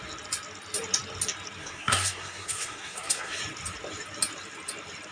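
Wooden rolling pin rolling out bhatura dough on a work surface: faint, irregular light clicks and taps, one a little louder about two seconds in.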